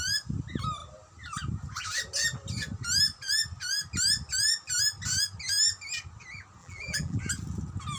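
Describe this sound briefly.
Juvenile grey butcherbird begging for food.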